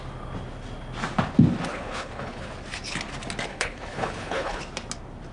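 Small handling noises from objects being moved and set down: a low thump about a second in is the loudest, followed by a scatter of light clicks and rustles.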